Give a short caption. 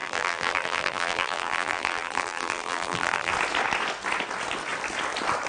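Audience applauding, many hands clapping at a steady level.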